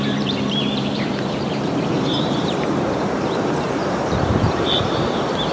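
Small birds chirping now and then over the steady hiss of the river and the breeze.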